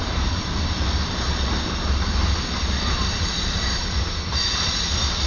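Covered hopper cars of a freight train rolling past close by, with a steady low rumble of wheels on rail. A high wheel squeal runs over it and grows louder about four and a half seconds in.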